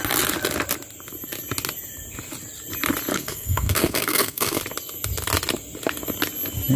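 Plastic sheet and aluminium foil covering a stingless-bee (Trigona) hive box crinkling and crackling as they are handled and held back, in irregular sharp crackles with a louder burst about three and a half seconds in.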